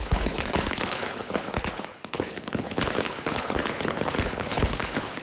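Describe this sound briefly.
Firecrackers going off on the ground in a fast, dense run of sharp cracks and pops.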